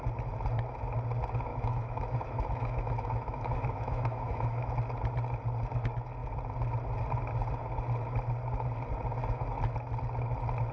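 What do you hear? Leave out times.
Steady low rumble of wind and tyre noise on a handlebar-mounted GoPro Hero 4 while a bicycle rides along a concrete path, with no distinct events.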